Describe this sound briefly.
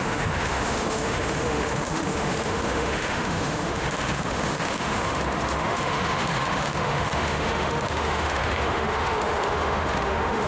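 Flames burning across a paint-splattered canvas, a steady rushing with fine crackling, under a faint steady hum that slowly drops in pitch.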